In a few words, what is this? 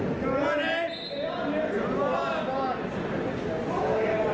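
buzzer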